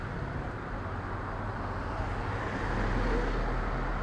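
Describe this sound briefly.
Motor vehicle engines and road traffic: a steady low engine drone under the noise of passing cars.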